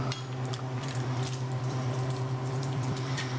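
A loud steady electrical hum with a buzzy edge runs throughout, with scattered light clicks and liquid seasoning being squeezed from a bottle onto raw sliced beef in a stainless steel bowl.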